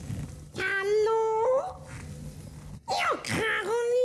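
A ventriloquist's high-pitched puppet voice making wordless, drawn-out vocal sounds: one long held note about a second in that rises at its end, and another near the end that swoops sharply down in pitch before holding.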